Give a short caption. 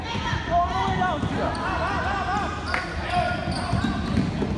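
Basketball game heard from the stands of a gymnasium: players and spectators calling out, with the ball bouncing on the hardwood floor.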